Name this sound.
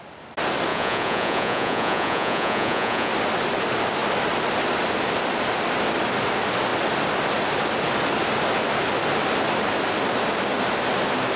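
hiss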